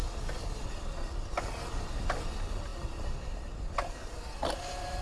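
Razor SX500 electric dirt bike on its stock motor, run on a 48-volt lithium battery, riding with wind rumbling heavily on the body-mounted microphone and a few knocks from the chassis. A steady electric motor whine sets in near the end as the front wheel comes up in a wheelie.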